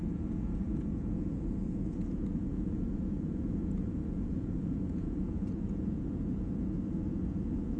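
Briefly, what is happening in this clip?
Jet airliner cabin noise during the climb just after takeoff: a loud, steady, deep rumble of the engines and airflow, heard from inside the cabin at a window seat.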